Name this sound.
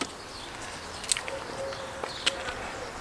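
garden ambience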